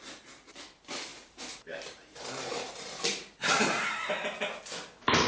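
Cardboard shipping box opened by hand: packing tape pulled off in a series of short rips and crackles, then the box flaps pulled open with a louder rustle near the end.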